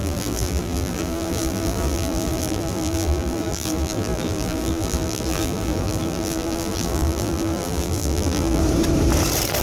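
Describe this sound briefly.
Honeybees at a hive feeder, their wings making a steady low hum.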